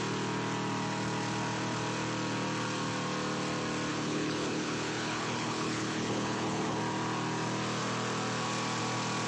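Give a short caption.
A 1984 Chevy K1500 pickup's engine running loud and steady, its revs held nearly constant.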